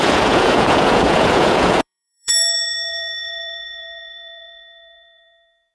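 Heavy rain pelting a river's surface over the rush of the current, cut off abruptly about one and a half seconds in. Half a second later a single bell-like chime is struck and rings out, fading slowly over about three seconds.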